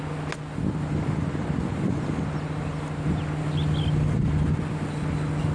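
A pitching wedge strikes a golf ball about half a second in: one sharp, crisp click. Under it runs a steady low outdoor hum.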